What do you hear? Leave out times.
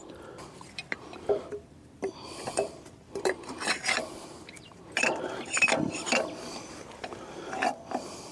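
Irregular metallic clinks, taps and scrapes of a wrench and steel parts being handled while bolting up parts of an old hay rake.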